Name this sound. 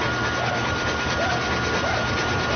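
pencil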